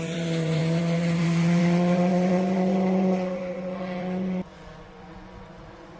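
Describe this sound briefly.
Rally cars at high revs passing one after another, each engine note swelling as the car comes close and fading as it goes away.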